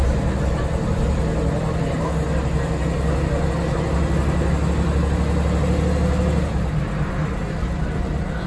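Cabin noise of a Scania L94UB bus with its Scania DC9 five-cylinder diesel running, a steady low drone. The drone shifts in pitch about six and a half seconds in.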